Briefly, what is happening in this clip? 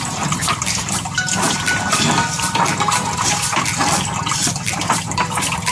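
Water lapping and trickling against the hull of an outrigger fishing boat, over a steady low hum.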